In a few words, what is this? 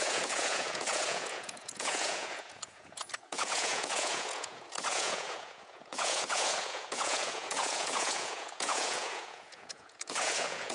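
rifle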